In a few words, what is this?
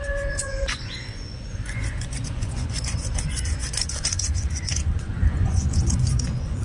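fish scaling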